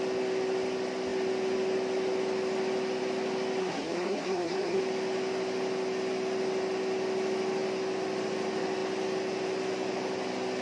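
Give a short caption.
Belt-driven electric posho mill (hammer mill) running steadily while grinding maize and cassava into flour, a constant loud hum with a steady whine.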